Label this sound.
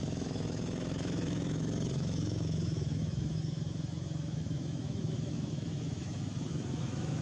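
vehicle engine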